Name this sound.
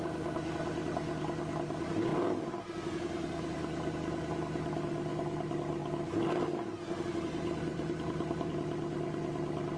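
car exhaust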